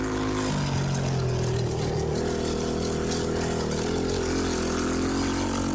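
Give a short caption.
Polaris ATV engine running as it is ridden, its pitch shifting up and down several times with the throttle.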